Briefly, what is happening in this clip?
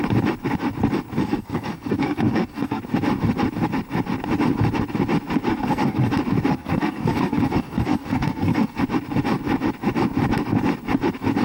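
Wind buffeting and handling rumble on a hand-held action camera's microphone carried at a run: a constant rough rumble full of quick, uneven knocks.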